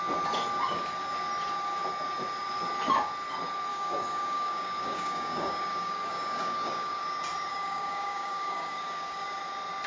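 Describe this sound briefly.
Inside a standing electric express train: a steady high whine from its onboard electrical equipment, with scattered knocks and clicks.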